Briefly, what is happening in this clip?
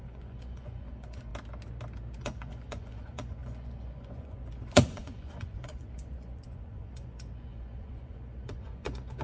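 Scattered small clicks and taps of screws being driven in by hand and plastic trim being handled in a car's center console.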